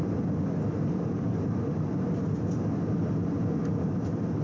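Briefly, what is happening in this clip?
Steady cabin noise of an Airbus A319-111 in high-altitude flight, heard from a window seat by the wing: the constant drone of its CFM56-5B turbofan engines and the airflow over the fuselage, mostly low-pitched and unchanging.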